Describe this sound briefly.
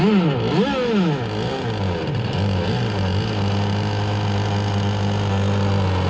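Small two-stroke engine of an RC boat running and being blipped.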